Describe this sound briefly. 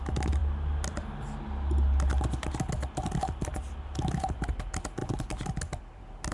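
Typing on a computer keyboard.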